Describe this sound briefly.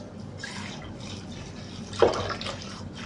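Kitchen tap running and splashing as a bunch of grapes is rinsed under the stream and dipped into a bowl of water in a steel sink. The splashing comes and goes unevenly, with a few louder splashes and drips.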